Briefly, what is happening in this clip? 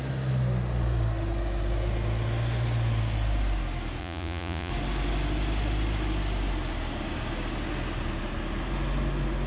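Jeep engine running at low speed on a rocky 4x4 trail, its steady low hum under a broad wash of tyre and trail noise.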